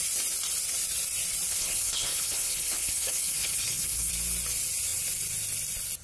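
Chopped onion frying in hot oil in an aluminium pressure cooker, sizzling steadily while a spatula stirs it and scrapes and clicks against the pot. The sizzle cuts off suddenly near the end.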